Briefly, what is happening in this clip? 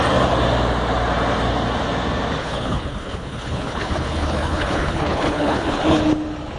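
A Scania K420 double-decker coach driving past close by at road speed.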